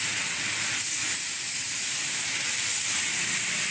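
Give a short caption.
Compressed-air paint spray gun hissing steadily as it sprays paint.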